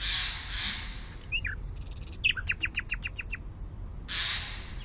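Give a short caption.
Small birds chirping and trilling, with short scraping swishes of a metal spatula cutting an omelette on a steel plate.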